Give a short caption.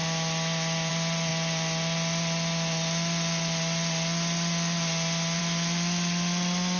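A ported Neo-tec NH 872 two-stroke chainsaw (an MS380 clone) runs at full throttle through a large log.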